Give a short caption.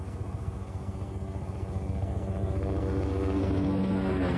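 Helicopter rotor chopping, a steady rhythmic beat with engine whine. It grows louder as the helicopter comes in close.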